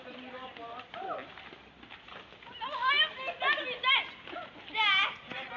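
Children and teenagers shouting and shrieking at play, with several loud high-pitched cries in the second half.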